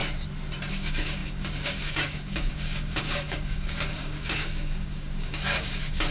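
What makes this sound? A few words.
knitting needles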